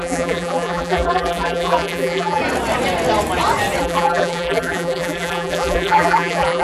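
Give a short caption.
Several people talking at once on the street, their voices overlapping into an unintelligible chatter.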